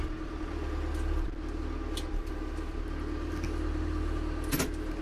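Branson compact tractor's diesel engine running steadily while its front-loader grapple pulls a large pine stump out of the ground, with a few short sharp knocks along the way.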